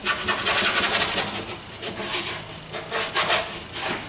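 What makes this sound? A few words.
paintbrush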